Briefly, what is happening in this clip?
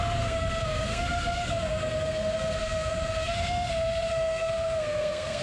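FPV racing quadcopter's brushless motors and propellers whining, heard from the quad itself, the pitch wavering up and down with the throttle.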